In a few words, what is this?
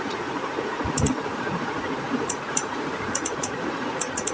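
clicks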